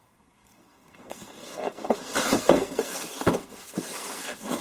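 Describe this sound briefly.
A cardboard box being laid flat on a workbench and its lid opened: scraping and rustling of cardboard with several sharp knocks.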